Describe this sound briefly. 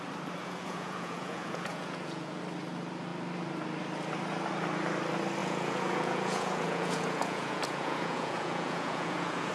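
A motor vehicle going past.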